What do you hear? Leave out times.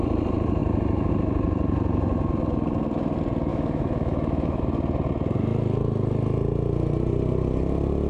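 Small motorbike engine running steadily under way, its pitch rising and falling with the throttle.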